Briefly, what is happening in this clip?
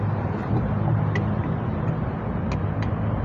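A few sharp metal clicks and knocks as a wrench turns a teflon-taped threaded fitting into the top of a water pump housing.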